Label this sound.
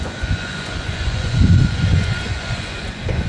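engine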